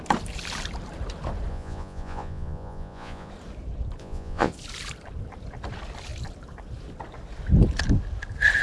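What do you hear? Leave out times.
Wind buffeting the microphone on a small boat on open sea, a steady low rumble with scattered light clicks.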